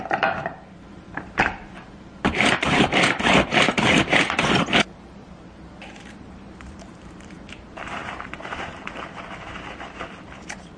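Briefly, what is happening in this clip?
Kitchen prep noises.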